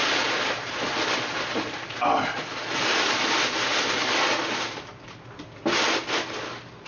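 Tissue paper and a cardboard box rustling as a pair of sneakers is unwrapped and lifted out. Loud for about five seconds, then quieter, with a short rustle a little after five and a half seconds in.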